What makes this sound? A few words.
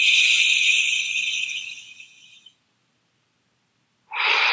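breathing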